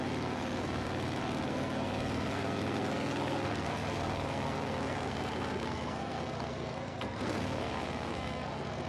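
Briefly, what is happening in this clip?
A vehicle engine running under way and pulling through the gears.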